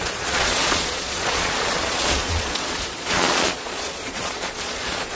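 Dry oak leaf litter and leaf mould rustling and crackling as it is scooped up and put into a container, with a few louder surges.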